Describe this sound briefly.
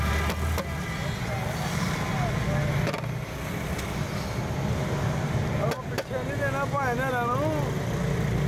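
Road traffic running steadily past.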